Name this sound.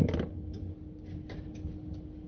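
baking tray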